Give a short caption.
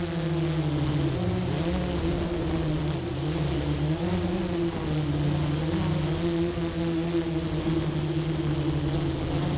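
Motors and propellers of a camera-carrying model aircraft, heard from its onboard camera: a steady hum of several pitches that waver down and up several times during the flight.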